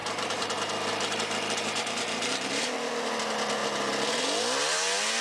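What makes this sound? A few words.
snowmobile engine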